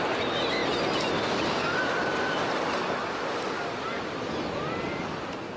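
Sea surf washing on a beach, a steady rush of waves, with a few faint, brief high calls over it; it fades out over the second half.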